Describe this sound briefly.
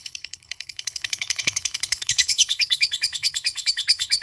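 Lovebird ngekek: long bouts of very rapid, sharp chattering notes strung together into a fast trill.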